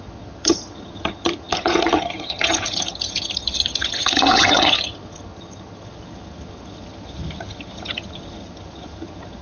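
Milk poured in a thin stream into crepe batter in a glass mixing bowl, the pour loudest about four to five seconds in. A sharp click and a few smaller clicks come before it, and faint whisking follows.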